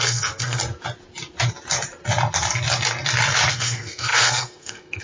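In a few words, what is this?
wrapping paper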